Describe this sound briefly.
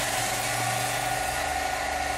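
RC model M41A3 tank standing and running with its smoke units on.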